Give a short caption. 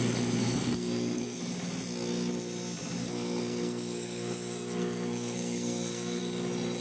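Abrasive disc spun by an electric motor grinding high-carbon railroad-spike steel, cutting a knife blade to its marked outline: a steady motor hum under a loud, continuous grinding hiss.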